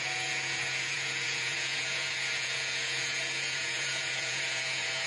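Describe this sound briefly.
Small handheld angle grinder running steadily with its disc held against a metal edge. It makes an even, high-pitched grinding hiss without a break.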